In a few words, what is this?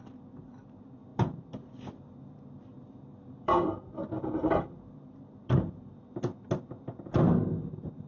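kitchen appliance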